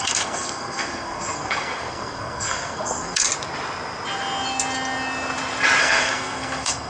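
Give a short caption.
The 12-volt DC motors of a homemade bandsaw mill's dual power feed, driving the saw head along the track by roller chain and sprockets: a steady motor whine with chain rattle.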